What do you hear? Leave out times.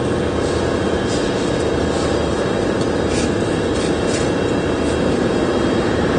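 Steady machine hum with a constant tone in a steel workshop.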